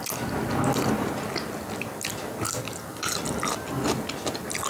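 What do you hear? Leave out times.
Close-miked eating of white bean stew and rice: a metal spoon clinking and scraping in the dish, and wet chewing with many small mouth clicks, in several spells of fuller chewing.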